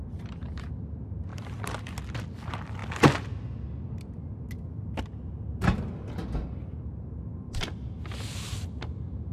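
Newspaper pages rustling and crinkling as the paper is handled, lowered and laid on a table, with a few sharper paper snaps and knocks. The loudest snap comes about two and a half seconds in.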